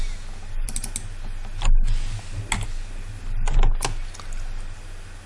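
A handful of separate computer keyboard and mouse clicks, spaced irregularly, over a low steady hum.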